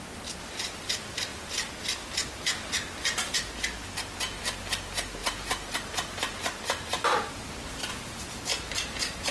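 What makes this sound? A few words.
knife scraping clay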